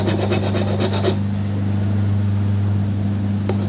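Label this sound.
file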